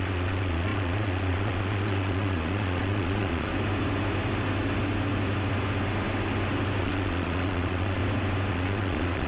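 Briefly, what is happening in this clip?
Steady low cabin drone of a Diamond DA-42NG Twin Star's two Austro turbodiesel engines and propellers, with airflow noise, holding a constant power setting on final approach with full flaps.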